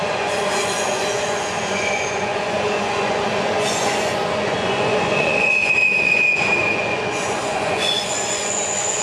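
Freight train of covered hopper cars rolling past on a curve, steel wheels squealing against the rail over a steady rumble and clatter. The squeal shifts pitch, with a strong steady squeal about five seconds in and a higher one near the end.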